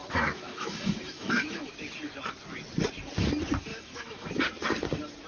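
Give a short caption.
A pit bull terrier scuffling and sniffing around a fabric pop-up play tunnel: scattered soft rustles and knocks.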